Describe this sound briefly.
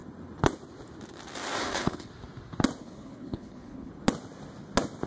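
Aerial fireworks shells bursting: a long run of sharp bangs at irregular intervals, some in quick pairs, with a few longer stretches of hiss and crackle between them.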